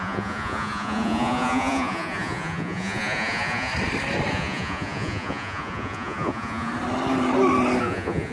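Drift cars out on track, engines revving with rising and falling pitch that peaks about one and a half seconds in and again near the end, over the squeal of tyres sliding.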